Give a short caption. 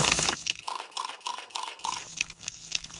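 Stop-motion foley of wet squishing and crackly clicking as clay eels slither over mud.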